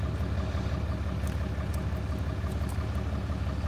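Tow truck's engine idling steadily, with a few faint clicks over it.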